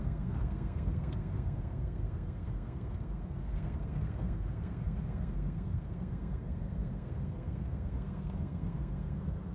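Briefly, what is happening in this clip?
Automatic car wash heard from inside the car's cabin: water spraying and drumming on the windshield and body over a steady heavy low rumble.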